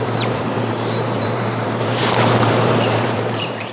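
Outdoor lakeside ambience: small birds chirping now and then over a steady low hum and hiss of background noise, which swells briefly a little over two seconds in.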